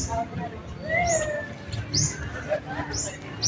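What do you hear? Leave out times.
Small birds chirping faintly: repeated short high chirps, with quick runs of four or five notes in between.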